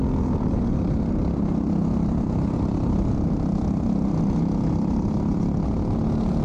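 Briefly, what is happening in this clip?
Racing kart engine running hard at race speed, heard onboard with wind noise on the microphone.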